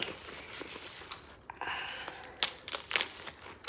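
Packaging crinkling and rustling as a new handbag is handled and unwrapped, with a few sharp clicks about two and a half to three seconds in.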